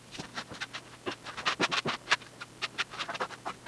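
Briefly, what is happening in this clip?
Drywall wall being hand-sanded or scraped, quick back-and-forth scratchy strokes over the joint compound, with a faint steady hum underneath.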